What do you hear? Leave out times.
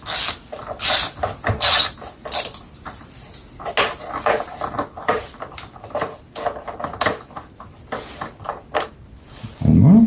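Hands working on a VW Lupo's plastic engine cover and fittings: scattered clicks, rubs and scrapes of plastic parts, with the engine off.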